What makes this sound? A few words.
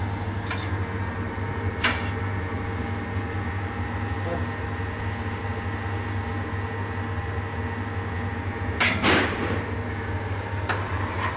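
spoon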